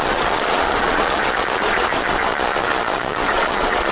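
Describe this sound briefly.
Swift river water rushing steadily.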